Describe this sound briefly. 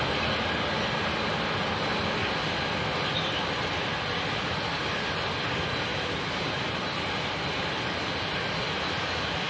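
A train passing at speed: a steady rolling rumble of wheels on rail, with a faint steady whine above it, easing off slightly as it goes on.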